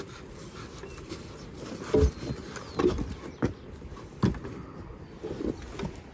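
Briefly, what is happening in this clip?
A handful of sharp, separate knocks of timber being handled: a wooden brace board set and shifted against a wooden greenhouse post.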